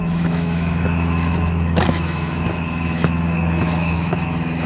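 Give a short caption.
Steady, distant engine drone, with a few footsteps crunching on a gravel path.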